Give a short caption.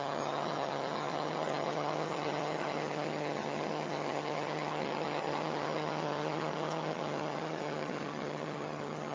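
Truck engines running.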